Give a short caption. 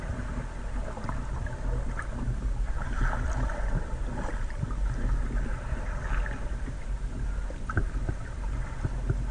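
Underwater ambience: a steady low hum with scattered clicks and crackles through the water.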